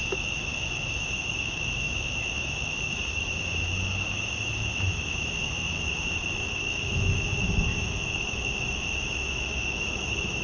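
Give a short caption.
Night insect chorus of crickets or katydids: a steady, high-pitched shrill drone held at two pitches, over a low background rumble.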